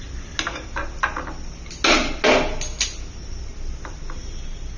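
Kitchen knife cutting through a sandwich on a ceramic plate: light taps and scrapes of the blade on the plate, then a cluster of four sharp clinks of knife and plate about two to three seconds in, one with a short ring.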